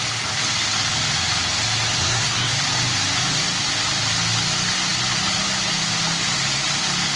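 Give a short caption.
Whole pomfret frying in hot oil in a metal baking tray: a steady sizzle.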